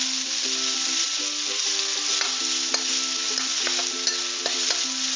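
Chicken pieces sizzling in hot oil in a well-seasoned wok as they are stir-fried. A metal spatula scrapes and clicks against the pan now and then.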